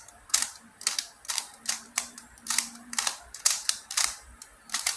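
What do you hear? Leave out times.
Plastic layers of a QiYi & MoFangGe Master Pyraminx, a pyramid-shaped twisty puzzle, clicking and clacking as they are turned by hand.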